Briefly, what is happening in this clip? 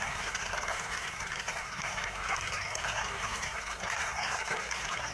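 Shallow, muddy water trickling and splashing steadily.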